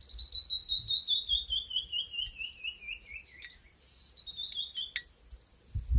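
A bird singing a long, evenly paced series of short whistled notes that slide steadily down in pitch for about three and a half seconds, followed by a brief second phrase. A few sharp clicks fall in the middle, and a short low rumble comes near the end.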